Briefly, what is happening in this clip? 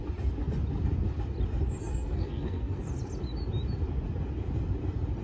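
Freight train of enclosed car-carrier wagons rolling past.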